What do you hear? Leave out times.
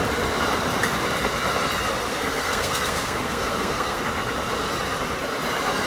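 Amtrak passenger train, an ACS-64 electric locomotive hauling stainless-steel coaches, passing close by at speed with its steel wheels running on the rails. The noise holds steady for most of the pass.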